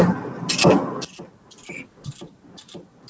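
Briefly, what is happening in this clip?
Chef's knife slicing celery on a wooden cutting board.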